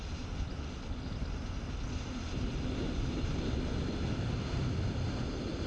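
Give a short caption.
Jet ski engine and water jet running at speed, a steady engine drone over the rush of spray and wake.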